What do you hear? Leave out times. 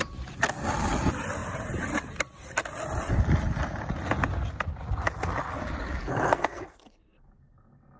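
Skateboard wheels rolling over concrete, broken by sharp clacks and slaps of the board against the ground and obstacles during tricks.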